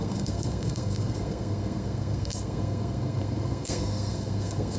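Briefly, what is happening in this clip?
Scattered sharp clicks and taps of small metal parts and a precision screwdriver while a laptop display hinge is fitted and screwed to the chassis.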